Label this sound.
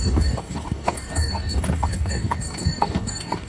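horse hooves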